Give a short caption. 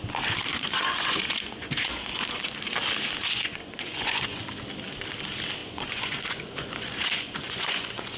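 Clear plastic pouch of a carbon-fibre composite patch crinkling and rustling under a plastic stick drawn across it in repeated, irregular strokes, squeezing the epoxy resin down through the carbon fabric inside.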